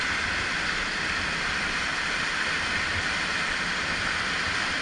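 Steady rushing of whitewater rapids close to the microphone.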